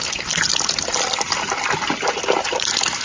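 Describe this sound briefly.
Cold spring water trickling from a small pipe spout on a water tank and splashing into cupped hands.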